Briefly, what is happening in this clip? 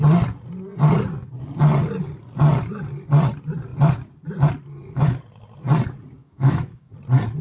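Male lion roaring at close range: a few long roars that rise and fall in pitch.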